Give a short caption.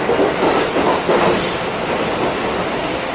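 Interior running sound of a Kintetsu 1230 series electric train: the wheels clack over rail joints, often in quick pairs, over a steady running rumble.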